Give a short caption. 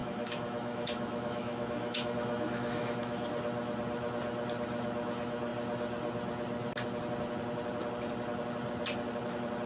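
Close-up chewing of crispy fried pork belly.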